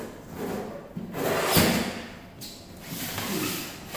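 Metal tool case scraping and sliding across a hard floor as it is turned around, with knocks; the loudest scrape comes a little under two seconds in.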